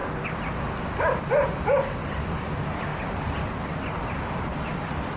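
An animal calling: one short call just after the start, then three short calls in quick succession about a second in, over steady background noise.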